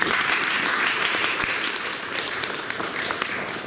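Audience applauding. The clapping starts all at once and dies away near the end.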